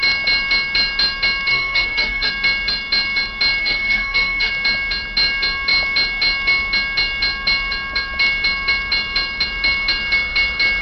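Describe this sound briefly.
Railroad grade crossing warning bell ringing in a fast, steady rhythm.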